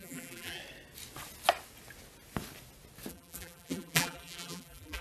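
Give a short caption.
Handling noise in a small room: footsteps on a concrete floor and a series of separate sharp knocks as a chainsaw is carried over and set down on the concrete.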